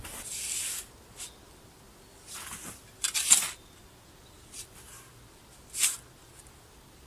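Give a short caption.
Shovel digging into loose sandy soil and sand being thrown onto a plastic tarp.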